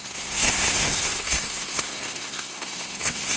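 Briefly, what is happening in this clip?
Vacuum cleaner running at full suction.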